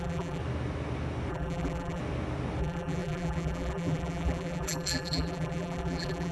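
Metal spoon clinking against ceramic bowls as cream is spooned out and drizzled: a few light clinks about four and a half seconds in and a louder pair near the end, over a steady low hum.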